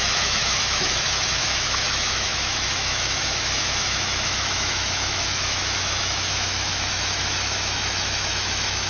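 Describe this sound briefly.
Narrowboat's diesel engine idling with a steady low throb, under a constant rush of water pouring through the lock gate paddles to fill the lock.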